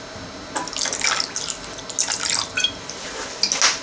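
Soy sauce poured into a wok of pork and tomato sauce, dripping and splashing in small irregular spatters from about a second in, with one sharp click near the end.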